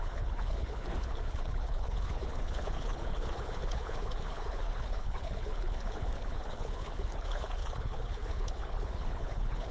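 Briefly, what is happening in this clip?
Steady ambience of rushing, stream-like flowing water with a low rumble underneath.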